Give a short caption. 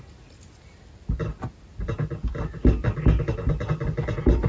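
Clear acrylic stamp block being tapped and pressed repeatedly onto a Stampin' Up! ink pad to ink a clear stamp.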